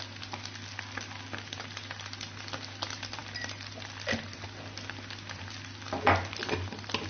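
Egg fried rice sizzling and crackling in hot oil in a nonstick frying pan, with many small spits over a steady hiss and a low steady hum underneath. There is a brief louder noise about six and a half seconds in.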